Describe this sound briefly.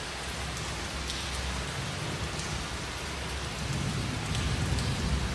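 Steady rain falling.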